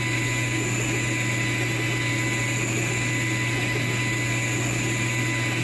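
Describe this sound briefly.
Longer Ray 5 10 W diode laser engraver running during an engraving job: a steady hum and hiss from its fan and air assist.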